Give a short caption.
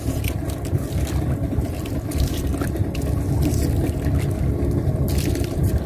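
A boat's engine running low and steady, with water trickling and lapping and a few faint clicks.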